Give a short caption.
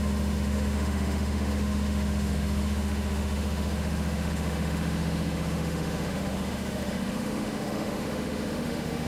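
John Deere riding lawn tractor engine running steadily.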